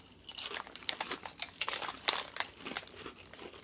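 Ridged potato chips being bitten and chewed, an irregular run of short, sharp crunches.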